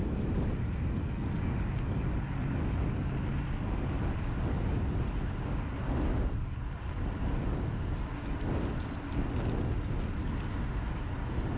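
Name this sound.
wind noise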